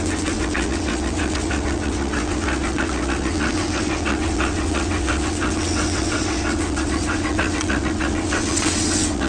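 Siberian husky panting steadily with quick, even breaths.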